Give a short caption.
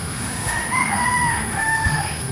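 A rooster crowing.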